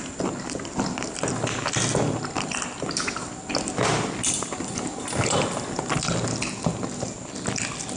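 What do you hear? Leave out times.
Close-miked eating sounds as rice and chicken curry are eaten by hand: wet squishing of fingers mixing the rice with the curry, and chewing and lip smacks, coming as irregular sharp clicks and smacks.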